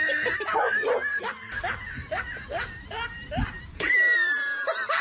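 A dog yelping and a person laughing in quick short bursts, a few a second. About four seconds in, after a sudden change, a single high, drawn-out cry falls slightly in pitch.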